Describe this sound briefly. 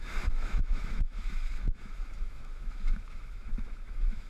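Small surf waves washing in and out on a beach.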